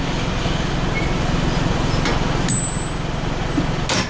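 Steady low rumble of an idling engine, with two faint clicks a little after the middle as the trailer coupling is wound down onto the tow ball.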